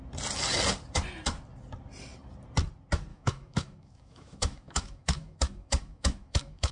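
Rubber mallet striking a zip-lock bag of Oreo cookies on a stainless steel bench, crushing them: a few scattered knocks, then a run of sharp blows about three a second, with a brief pause near the middle.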